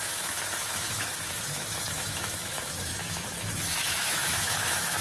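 Fish pieces sizzling as they fry in hot oil in an iron kadai, a dense steady sizzle. It grows louder about four seconds in, as another piece of fish is slid into the oil.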